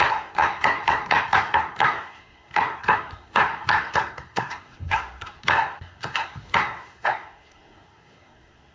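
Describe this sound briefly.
A kitchen knife dicing bell peppers on a cutting board.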